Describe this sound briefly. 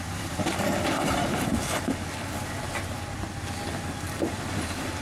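A four-wheel drive's engine running at low revs as it crawls over rock steps.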